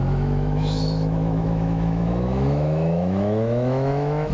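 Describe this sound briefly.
Motorcycle engine accelerating hard through the gears: the pitch climbs and drops back at each upshift.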